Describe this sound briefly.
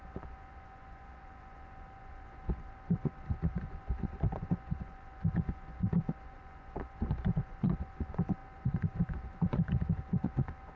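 Irregular soft thumps and taps close to the microphone, coming in uneven clusters, over a steady faint electrical tone.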